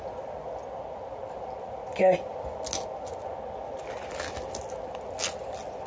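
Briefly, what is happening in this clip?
Heavy metal chain-link necklace being handled and fastened around the neck: faint scattered clinks and clicks of the links over a steady low hum.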